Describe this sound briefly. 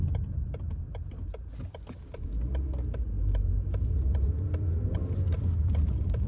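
Car being driven, a steady low engine and road rumble heard from inside the cabin.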